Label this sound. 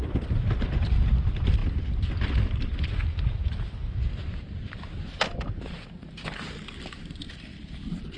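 wind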